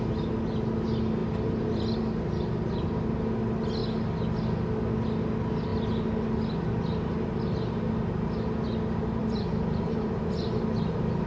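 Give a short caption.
Steady mechanical hum from an unseen machine or engine.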